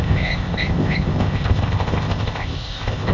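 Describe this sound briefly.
A small fishing boat's engine drones steadily under way while a pot line is hauled aboard.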